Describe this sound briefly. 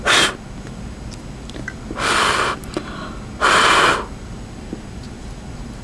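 Three breathy bursts of noise from a person directed at the card's electret microphone.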